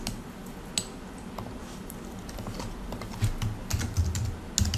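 Scattered keystroke clicks on a computer keyboard, a few at first and then a quicker cluster of them in the second half.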